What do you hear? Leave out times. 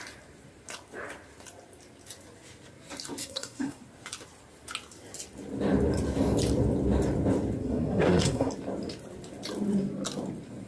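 Eating sounds: puri torn by hand and fried potato pieces picked up with the fingers, with chewing and mouth sounds.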